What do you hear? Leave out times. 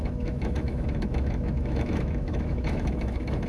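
Small electric vehicle's drive motor running with a steady whine over a low rumble, with rattling and jolts as it rolls along a rough dirt path.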